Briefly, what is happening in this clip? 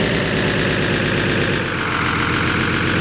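A radio-controlled scale Liebherr 636 crawler loader running as it works. It makes a steady, engine-like drone with many overtones that dips in pitch and comes back up several times, as its drive and hydraulics take up load.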